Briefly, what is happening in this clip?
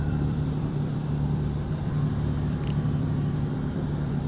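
Low, steady engine hum of a passing cargo ship, slowly growing fainter as the ship moves away, with a few faint sharp ticks.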